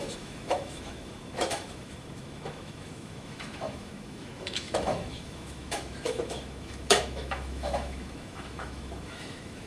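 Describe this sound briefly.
Irregular sharp clicks and knocks of wooden chess pieces being set down and chess clocks being pressed at the many boards of a tournament hall.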